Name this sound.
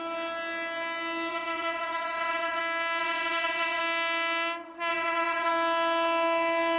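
train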